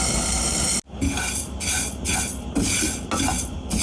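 Cumin seeds being dry-roasted. First, seeds pour into a nonstick frying pan with a steady hiss that cuts off abruptly after about a second. Then a spatula stirs and scrapes the dry seeds around the pan in short strokes, about two a second.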